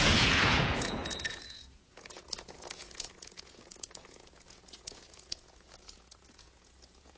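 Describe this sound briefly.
Gunshots in an execution.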